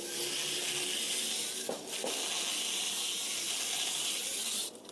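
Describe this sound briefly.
Craftsman 20V cordless electric pole saw running and cutting through a branch.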